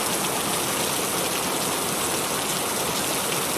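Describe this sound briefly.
Heavy rain falling steadily: a dense, even hiss of rain with the fine patter of individual drops, no let-up or thunder.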